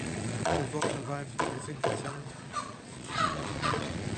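A butcher's cleaver chopping a chicken carcass on a wooden chopping block: about five sharp chops, unevenly spaced.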